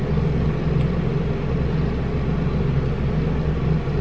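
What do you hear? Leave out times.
Steady low background rumble, with a few faint mouth clicks and smacks of someone eating oxtail.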